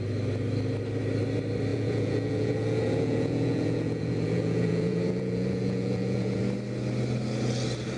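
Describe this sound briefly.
Kawasaki ZZR400N's inline-four engine accelerating hard up through the gears. The pitch climbs and drops back at each upshift.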